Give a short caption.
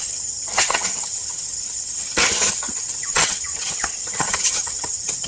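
A long-handled harvesting sickle on a pole hacking at oil palm fronds high in the crown: a handful of irregular sharp cutting strokes with rustling of the fronds. A steady high drone of insects runs underneath.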